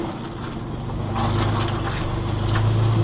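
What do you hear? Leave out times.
Toyota FJ Cruiser's 4.0-litre V6 running at low revs as the truck crawls slowly up a loose climb, heard from inside the cab.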